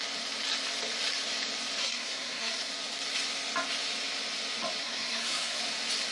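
Sliced onions and mushrooms sizzling in olive oil in a frying pan while being stirred with a silicone spatula, with two light knocks about three and four seconds in.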